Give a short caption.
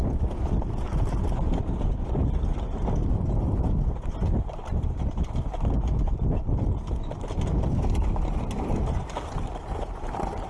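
Hoofbeats of a Standardbred pacer on a dirt track, heard from the sulky behind it, over a heavy low rumble of wind on the helmet-mounted microphone.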